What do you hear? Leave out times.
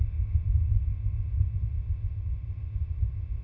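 Low, uneven rumble of wind buffeting the camera's microphone, with a faint hiss of the surroundings behind it.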